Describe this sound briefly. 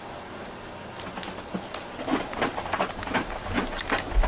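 A cat climbing into a cardboard box and settling in it.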